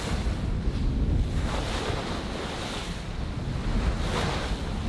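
Heavy wind buffeting the microphone over the rush of water along the hull of a Mason 63 ketch sailing upwind at about nine knots. The water noise swells several times as the bow meets the waves and throws spray.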